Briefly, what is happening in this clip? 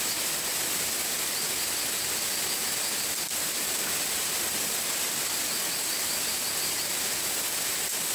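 Steady outdoor ambient hiss with a constant high-pitched tone and runs of fast pulsing chirps.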